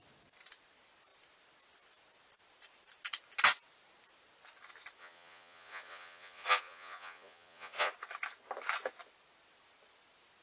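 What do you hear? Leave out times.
Brown packing tape pulled off the roll in short crackling rips at irregular intervals, torn off and pressed onto a cardboard box, with the cardboard rustling as it is handled.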